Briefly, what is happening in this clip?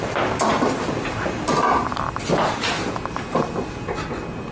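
Wooden warping mill turned by hand as a warp is wound.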